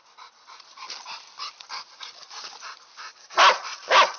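Small chihuahua-type dog snarling in quick breathy pulses, about four or five a second, then letting out two loud sharp yips half a second apart near the end, a warning at a larger dog standing over it.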